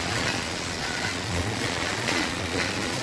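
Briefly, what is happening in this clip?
Automatic 20-litre steel pail production line running.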